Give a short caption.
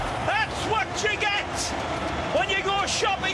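Football match commentary: a commentator's excited voice in bursts of exclamation over steady stadium crowd noise.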